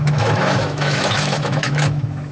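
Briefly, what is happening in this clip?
A metal ladle stirring shelled sea snails in an aluminium pot.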